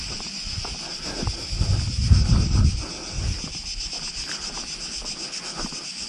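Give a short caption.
A steady high-pitched insect chorus from the scrub.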